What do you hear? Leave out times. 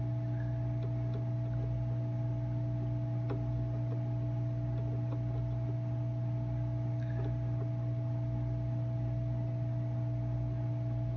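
A steady low electrical hum from running bench equipment, with a few faint ticks scattered through it.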